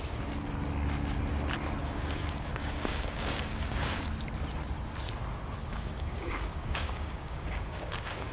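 Footsteps walking over grass strewn with dry fallen leaves, a steady run of small crunches and rustles. A faint low hum sits underneath from about half a second in until past halfway.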